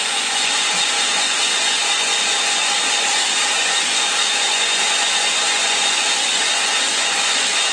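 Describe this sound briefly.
Handheld hair dryer blowing steadily, drying wet watercolour paint on paper: an even rush of air with a faint steady whine.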